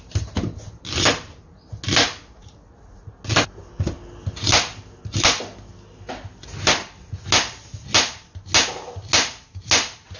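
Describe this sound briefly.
A kitchen knife chopping vegetables on a metal cutting board, each cut ending in a sharp click of blade on board.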